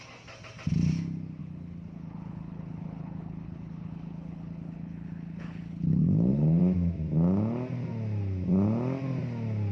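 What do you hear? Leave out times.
Perodua Axia's 1.0-litre three-cylinder engine, heard at the tailpipe through a JS Racing-style aftermarket muffler.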